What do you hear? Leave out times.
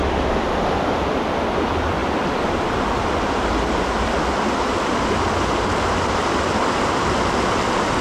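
Steady, unbroken rushing of a mountain stream's running water.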